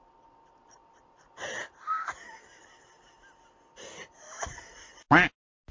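A person making short, raspy heavy-metal growl sounds at a cat: five breathy bursts with pauses between them, the last one the loudest and cut off abruptly.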